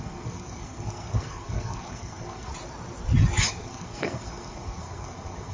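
A single thump with a sharp click about three seconds in, then a second click half a second later: a person landing on a backyard trampoline.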